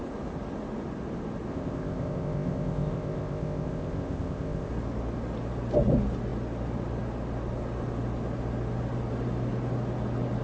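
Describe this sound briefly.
Road noise of a car driving at highway speed, heard from inside the cabin.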